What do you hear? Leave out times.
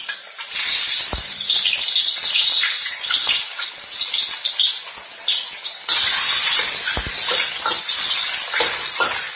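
Oil sizzling and crackling in a hot stainless-steel wok.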